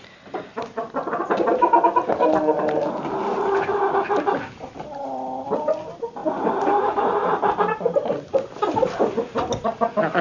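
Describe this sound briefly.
Hens clucking almost continuously as they feed on scraps.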